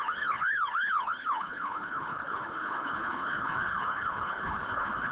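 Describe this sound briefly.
UK fire engine siren in yelp mode.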